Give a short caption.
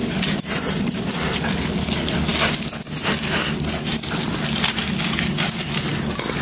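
Greyhound sprinting and spinning over dirt and dry leaves, paws scuffing and thudding, with a few sharp knocks as she dashes by, over a steady low hum.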